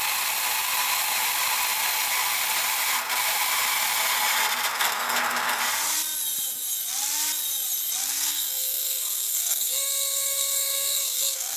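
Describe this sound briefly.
A few light taps on a steel sheet.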